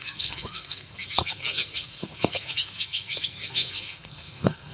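A dense background chorus of rapid, high-pitched calls from small animals, with a few sharp clicks and knocks scattered through it. A steady high hiss joins about four seconds in.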